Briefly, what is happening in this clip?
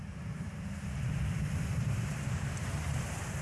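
Outdoor street ambience.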